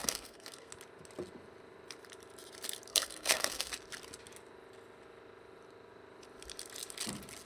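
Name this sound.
card pack wrapper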